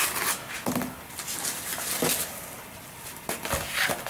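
Handling noise: soft rustling with four light clicks and knocks, spread out and irregular.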